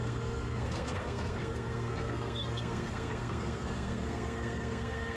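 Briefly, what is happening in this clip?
Heavy scrap-handling machinery, a hydraulic material handler working a grapple over a scrap shear, running steadily.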